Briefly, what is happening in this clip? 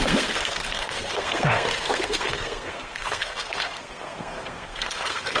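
Water splashing and sloshing as a big coho salmon thrashes in the shallows of a stream, over the stream's steady rush. The splashing comes in uneven surges that swell and fade.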